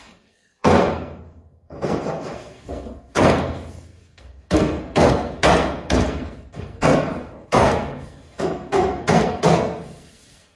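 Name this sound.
metal tubing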